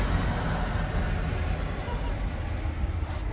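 Steady low rumble of motor vehicles running, with no sudden events.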